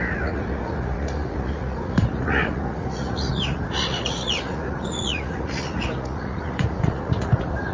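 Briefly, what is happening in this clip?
A flock of birds calling over open water: many short high calls scattered throughout, over a low steady rumble. A few sharp knocks.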